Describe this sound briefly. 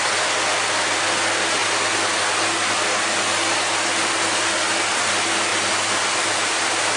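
Pressure washer running: a loud, steady hiss of high-pressure water spray with a steady low hum from its motor underneath.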